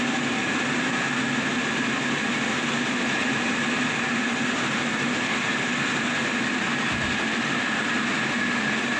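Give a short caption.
Sawmill cutting through a large squared log: a loud, steady mechanical whir with a constant high whine.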